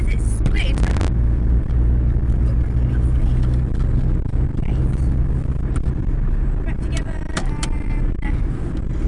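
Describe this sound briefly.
Loud, steady low rumble of road and engine noise heard from inside a moving car, with faint voices now and then under it.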